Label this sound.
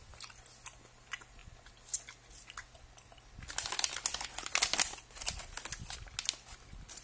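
plastic bag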